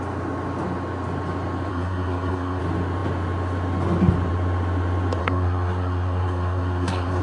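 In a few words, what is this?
hum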